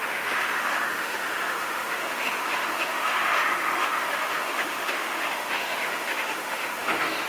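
Whooper swans calling: a steady chorus of honking calls from a flock on the water.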